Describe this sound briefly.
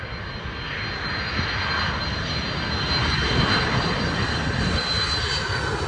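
Twin-engine jet airliner passing low overhead on approach with its landing gear down.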